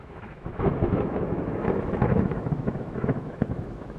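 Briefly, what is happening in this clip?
Thunder over steady rain.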